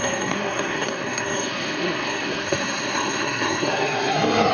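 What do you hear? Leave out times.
Small model jet turbine engine of a radio-controlled Mirage 2000N running as the model rolls along the runway, a high whine over steady jet noise.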